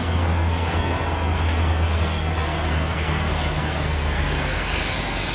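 Outdoor city traffic noise heard from high up, with a steady low engine-like hum underneath.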